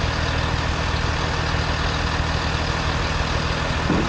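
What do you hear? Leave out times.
Class 158 diesel multiple unit idling at a standstill, its underfloor diesel engines running in a steady low drone.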